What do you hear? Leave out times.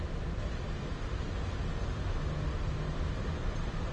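Walt Disney World monorail train running along its beamway, heard from inside the passenger car.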